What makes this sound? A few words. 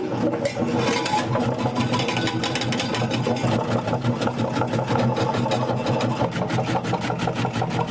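machine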